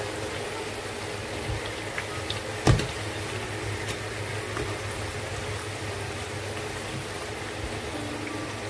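Hot cooking oil sizzling steadily in a frying pan, with one sharp knock about three seconds in.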